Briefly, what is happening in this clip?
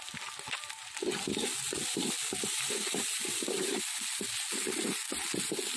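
Onion and spice masala sizzling as it fries in oil in a metal wok.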